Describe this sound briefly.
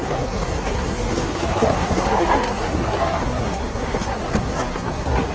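Renault Duster driving slowly over a rough, rocky dirt track: a steady mix of engine, tyres on loose stone and wind on the microphone.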